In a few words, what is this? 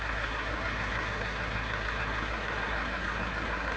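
diesel generator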